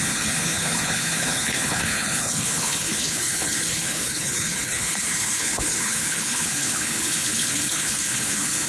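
Tap water running steadily into a bathroom sink, with a couple of light clicks and a short thump about eight and a half seconds in.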